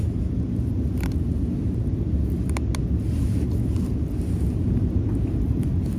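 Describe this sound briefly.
Steady low outdoor rumble, with faint scattered ticks and scrapes of a fillet knife cutting along a fish on a plastic cutting board.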